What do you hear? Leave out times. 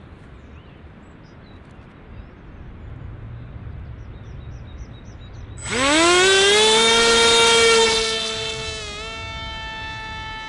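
Small brushless electric motor (Sunnysky X2216 1400KV) driving an 8x6 propeller on a flying wing, spinning up suddenly with a rising whine to full throttle for a hand launch.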